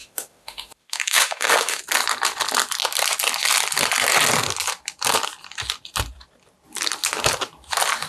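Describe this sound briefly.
Thin plastic film wrappers of sliced cheese crinkling and tearing in several bursts as they are peeled off by hand.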